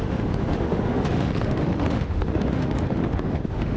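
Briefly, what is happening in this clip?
Heavy wind noise buffeting the camera microphone on a moving KTM 690 SMC, with the bike's single-cylinder engine running underneath.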